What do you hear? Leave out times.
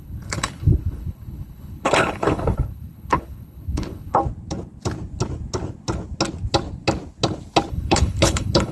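Hammer striking nails in an old wooden pallet board: a few scattered knocks.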